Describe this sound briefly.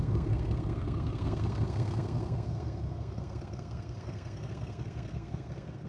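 Two Class 37 diesel locomotives, 37425 and 37605, with their English Electric V12 engines, approach, pass close by and draw away.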